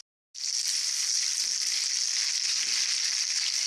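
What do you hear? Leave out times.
Breadcrumb-coated king mackerel pieces sizzling as they shallow-fry in hot oil in a pan.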